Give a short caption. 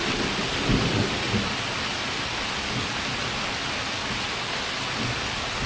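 Thunderstorm with steady rain falling throughout.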